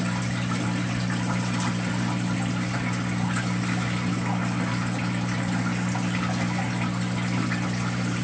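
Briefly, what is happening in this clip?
Saltwater reef aquarium's circulation pumps running: a steady low electric hum with water moving through the tank over it.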